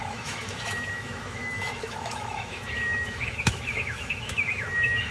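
Birds calling in a natural riverside ambience: short, steady whistled notes repeating every second or so, with a run of quick chirps in the second half and a few sharp clicks.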